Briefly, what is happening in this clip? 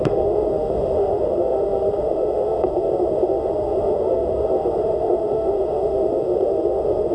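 Steady rushing noise of wind and road passing a handlebar-mounted camera on a road bike rolling downhill at speed.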